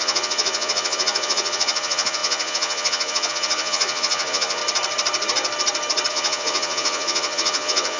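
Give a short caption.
Metal lathe running with a 3/4-10 tap in the chuck, hobbing the teeth of a worm wheel that the tap drives around.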